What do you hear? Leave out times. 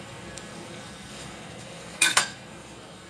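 Crabs and cornstarch-thickened sauce sizzling in a stainless steel pan while a metal spatula scrapes and clanks against the pan during stirring.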